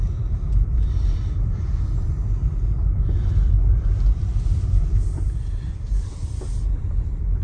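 A low, uneven rumble with no clear pitch.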